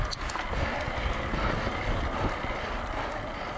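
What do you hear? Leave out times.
Riding an electric mountain bike: steady wind rumble on the microphone over the noise of the tyres rolling on a gravel track, with a few sharp clicks and rattles from the bike.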